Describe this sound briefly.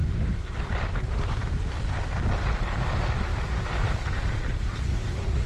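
Wind buffeting a GoPro Hero 8's microphone as a skier descends a groomed slope, a steady heavy rumble. Over it, the hiss of skis scraping across packed snow swells and fades with each turn.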